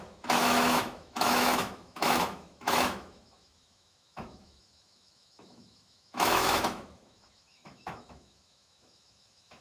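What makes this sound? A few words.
power drill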